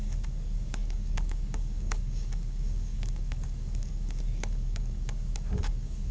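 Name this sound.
finger tapping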